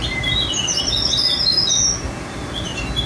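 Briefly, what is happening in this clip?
Young male Russian canaries singing: a near-continuous run of high chirps, trills and warbling glides, over a steady low hum.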